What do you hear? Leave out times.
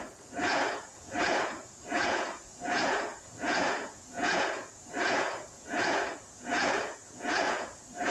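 Graco airless paint sprayer spraying oil-base primer.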